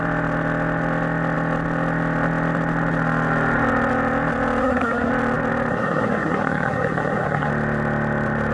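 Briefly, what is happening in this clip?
Motorcycle engine running on a downhill mountain road, its pitch falling and rising gently several times as the rider eases off and picks up speed through the bends.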